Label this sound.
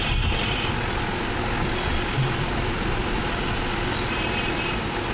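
background noise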